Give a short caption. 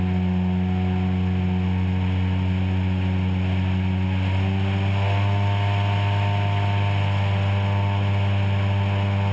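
DA-100 twin-cylinder two-stroke gasoline engine of a large RC Super Cub float plane running steadily in flight, heard up close from a camera mounted on the plane, with wind rush.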